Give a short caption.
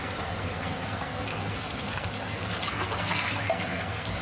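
Shallow stream water flowing steadily through a concrete culvert.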